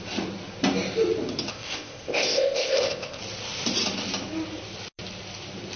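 Metal spatula scraping and clinking against a steel kadhai and a steel plate as sticky sabudana khichdi is scooped out and spread on the plate, in several separate strokes with sharp clicks.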